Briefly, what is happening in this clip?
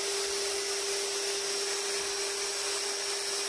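Electric hand mixer running steadily, its beaters whisking eggs and oil in a bowl to emulsify them into thick mayonnaise.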